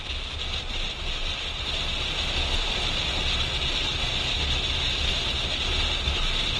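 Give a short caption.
Kawasaki motorcycle engine running at steady cruising speed on the highway, heavily mixed with wind rumble on the helmet-mounted camera's microphone.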